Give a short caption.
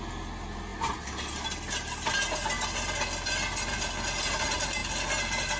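John Deere tractor's diesel engine running steadily as it tows a Sunflower grain drill along a dirt road.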